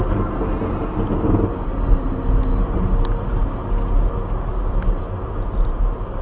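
Steady rumble of a car's engine and tyres on a wet road, heard from inside the cabin.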